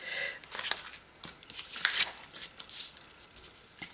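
Paper sticker sheets being handled: a run of short papery rustles and small ticks as a sticker is peeled from its sheet and pressed onto a planner page.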